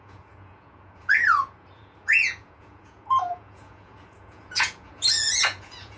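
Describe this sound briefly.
African grey parrot whistling and calling in short separate notes, several of the whistles sliding down in pitch, mixed with sharp clicks.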